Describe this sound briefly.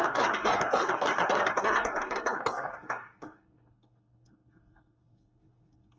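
Audience applauding in a small room.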